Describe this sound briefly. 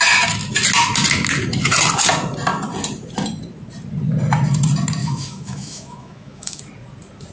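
Metal parts of an aluminium LED flood light knocking, clinking and rattling as the fixture is handled and taken apart. The clanks are irregular, with the loudest clusters late on.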